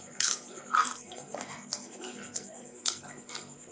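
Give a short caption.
Close-up eating sounds.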